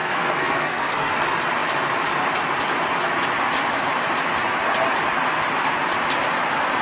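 Thin stream of tap water running from a kitchen faucet into a stainless steel sink, a steady splashing hiss, with a few faint clicks, the sharpest about six seconds in.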